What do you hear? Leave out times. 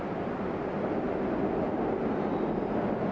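New York City subway L train arriving at an underground station.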